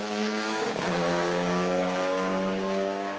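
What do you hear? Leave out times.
GT race car engines, among them a Ferrari 488, accelerating hard on a wet circuit, the pitch climbing and dropping sharply at each upshift.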